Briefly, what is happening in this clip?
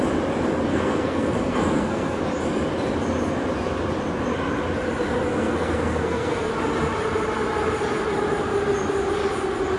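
Minsk Metro train running through the tunnel, heard from inside the car: a loud, steady rumble of wheels and running gear.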